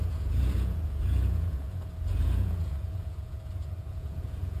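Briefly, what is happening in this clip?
Rock crawler buggy's engine revving under load as it climbs a steep rock ledge.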